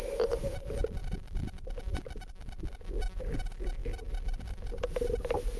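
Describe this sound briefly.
Sound picked up underwater by a camera while a hooked smallmouth bass is played on the line.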